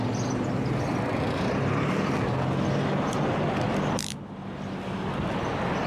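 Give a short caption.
Motor scooter engine running on the move, with wind and road noise.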